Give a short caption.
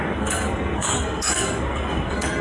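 A spoon clinking and tapping against glass bowls as cocoa powder is spooned out: a handful of scattered sharp clinks.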